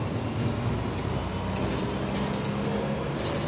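A double-decker bus's engine running steadily, heard from inside the lower-deck cabin as a continuous low drone.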